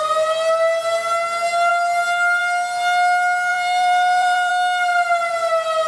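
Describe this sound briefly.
Outdoor warning sirens sounding the wail signal of a tornado-warning activation.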